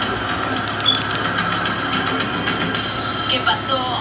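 Television audio from a sitcom's end credits, playing through the TV's speakers and picked up in the room: voices over a steady background.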